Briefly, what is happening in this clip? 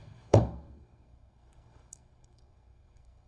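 Small clicks and handling noise as the clear solder collection tube is twisted and pulled out of an S-993A desoldering gun's barrel.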